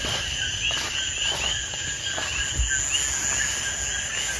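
Night chorus of coquí frogs: many short rising chirps overlapping, several a second, over a steady high insect hum.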